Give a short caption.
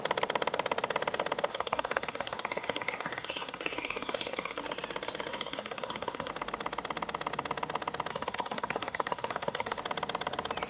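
Small 1930s live-steam engine of a model steam launch running steadily at a rapid, even beat.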